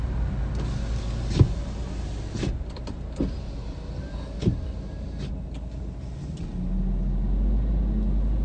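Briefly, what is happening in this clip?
Engine and road noise heard inside a moving car, dying down as the car slows to a stop.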